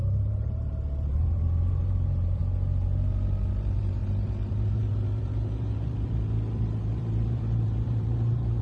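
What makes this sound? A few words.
outboard motor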